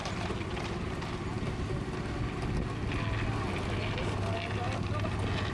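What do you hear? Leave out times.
All-terrain vehicle (quad) engine running at low speed as it rolls slowly past, a steady low hum, with people's voices calling and chattering over it.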